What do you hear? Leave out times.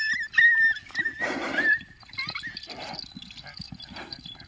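A young male water buffalo snorting close by.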